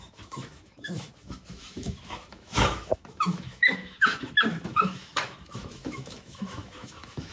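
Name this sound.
dog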